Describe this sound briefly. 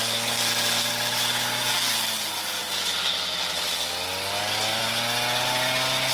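Engine-driven brush cutter running while mowing tall grass, its engine note rising and falling as the throttle is worked.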